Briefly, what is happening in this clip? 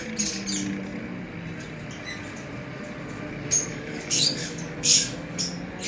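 Hen and goose foraging over fish scraps on concrete: many short, sharp clicks and chirps come at irregular moments over a steady low drone that slowly drifts in pitch.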